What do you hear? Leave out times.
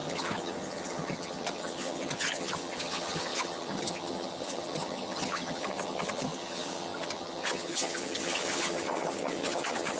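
Choppy sea slapping and splashing against a Hobie Adventure Island kayak's hull.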